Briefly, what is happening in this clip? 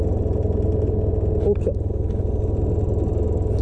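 Boat's engine running steadily at idle, a continuous low drone with a steady hum.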